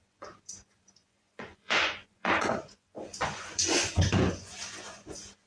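Knocks and clatter of kitchen things being handled and set down: a peeled apple put on a plastic cutting board and a plastic-handled vegetable peeler laid down on a glass cooktop. The sharpest knock comes about two seconds in, then several smaller clatters, with a duller thump a little past four seconds.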